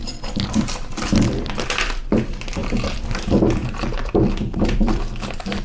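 Frozen kefir's packaging crinkling and crackling as it is handled and peeled open, in irregular bursts.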